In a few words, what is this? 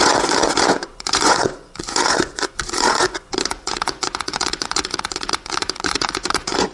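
fingernail scratching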